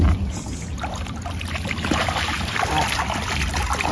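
A hooked redfish splashing and thrashing at the surface as it is scooped into a landing net beside a skiff, with water slapping and trickling. A single low thump sounds just after the start.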